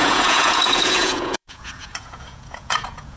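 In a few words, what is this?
drill press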